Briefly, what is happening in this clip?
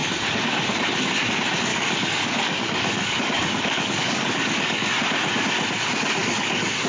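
A passenger train hauled by an electric locomotive passing close by on the next track, heard from the open door of a moving train.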